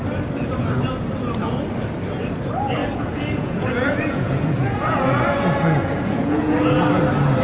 Grand Place, Bruxelles, Belgique - Grand-Place with tourists
Tech Note : Ambeo Smart Headset binaural → iPhone, listen with headphones.